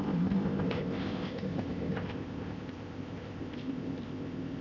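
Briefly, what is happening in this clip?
Chevrolet Silverado pickup truck driving slowly away up a dirt track, its engine running with a steady hum that fades as it goes, with scattered crackles from the tyres on the icy ground.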